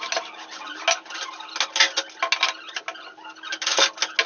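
Scattered light clicks and knocks of pine boards and metal bar clamps being handled on a workbench, irregular, with louder knocks about two seconds in and near the end, over a faint steady hum.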